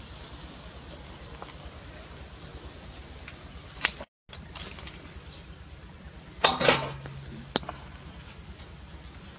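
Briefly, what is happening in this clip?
Open-air ambience around ribs grilling over embers: a steady low background with small birds chirping several times.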